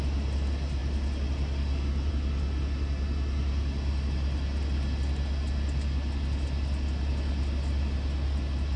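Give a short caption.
Helicopter in flight heard from inside the passenger cabin: a loud, steady low drone from the rotor and engine, with a few faint steady high tones above it.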